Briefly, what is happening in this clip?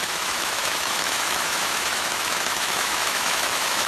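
Heavy rain falling steadily, an even hiss with no breaks.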